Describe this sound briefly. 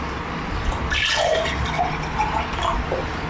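Water poured from a stainless steel kettle into clear drinking glasses, splashing and filling in several separate pours.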